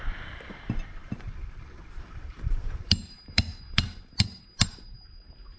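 A hammer striking a flat metal hand tool five times in quick succession, about two strokes a second, each a sharp metal-on-metal clink, with a high ring lingering after the last. Softer knocks and scraping come before the strikes.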